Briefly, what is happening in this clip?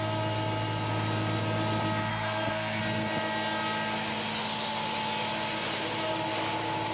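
CNC router YL 48152R+B running while machining wood panels: a steady machine hum with several held tones from the spindle, vacuum and dust extraction.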